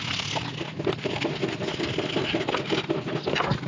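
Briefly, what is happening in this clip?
A brush scrubbing wet plastic vacuum cleaner parts (the mesh filter and the dust-container lid), with scattered light taps and knocks of the plastic being handled.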